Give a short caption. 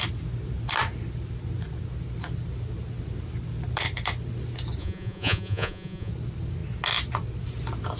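Scattered light clicks and taps of makeup packaging being handled, about ten in all.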